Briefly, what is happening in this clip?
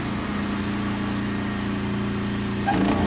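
A motor or engine running with a steady hum.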